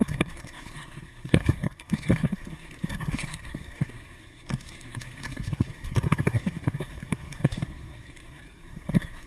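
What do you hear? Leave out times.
Norco downhill mountain bike descending a loose, rocky trail at speed: tyres crunching over gravel and stones, the bike rattling and knocking over bumps.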